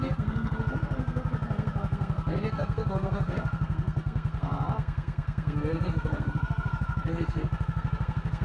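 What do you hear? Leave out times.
Motorcycle engine running steadily at low speed.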